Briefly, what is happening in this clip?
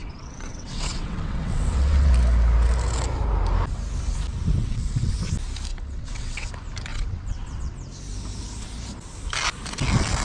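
Aerosol spray-paint can hissing in short, repeated bursts as outline strokes are sprayed onto a concrete wall, stopping briefly between strokes.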